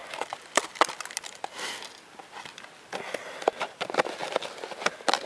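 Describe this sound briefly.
A hand working a dog-proof raccoon trap in snow and setting the iced-tea carton that caps it back over it: scattered sharp clicks and crackles with short crunching, rustling stretches.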